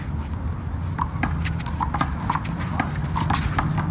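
A one-wall handball rally on an asphalt court: quick footsteps and sneaker squeaks, with sharp slaps of the ball off hands and the wall. From about a second in there is a rapid string of short knocks and squeaks.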